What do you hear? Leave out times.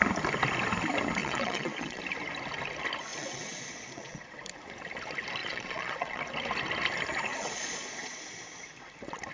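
Scuba regulator breathing underwater: a short hiss on each inhale.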